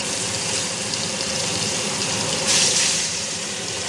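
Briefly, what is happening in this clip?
Salt-and-turmeric-coated gule fish pieces frying in hot mustard oil: a steady sizzle.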